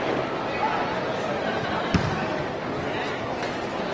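Background chatter of a crowd of onlookers, with two sharp thuds about two seconds apart; the second is deeper and louder.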